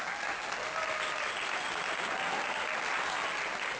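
Applause from a crowd, a dense steady patter of many hands clapping that begins abruptly.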